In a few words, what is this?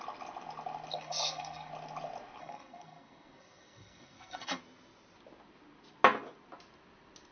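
switch bot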